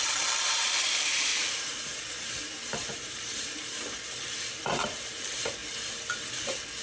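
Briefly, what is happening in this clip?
Hottop drum coffee roaster running, with coffee beans rattling steadily as they tumble in the rotating drum over a faint motor hum.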